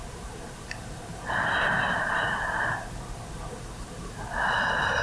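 A woman's faint, slow breathing close to the microphone: one breath about one and a half seconds in lasting about a second and a half, and another starting near the end.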